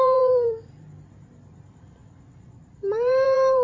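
Domestic cat yowling: a long drawn-out call that trails off under a second in, then another starting about three seconds in, each steady in pitch and dipping slightly as it ends.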